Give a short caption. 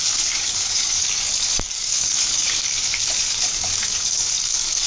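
Barramundi pieces shallow-frying in oil in a pan: a steady sizzle with small crackles, and light scraping of a wooden spatula and spoon as pieces are lifted.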